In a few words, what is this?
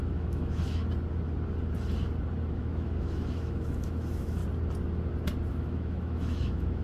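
knife cutting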